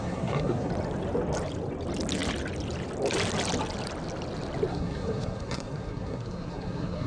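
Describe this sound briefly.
Underwater sound from a suction-cup DTAG on a bubble-net-feeding humpback whale: a steady rush of water flow and bubbles.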